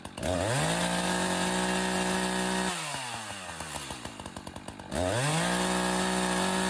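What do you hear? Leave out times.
Two-stroke chainsaw being pull-started. A few short bursts as the starter cord is pulled.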